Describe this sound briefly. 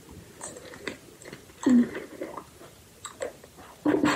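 A child chewing small candies close to the microphone: scattered small clicks of the mouth and teeth.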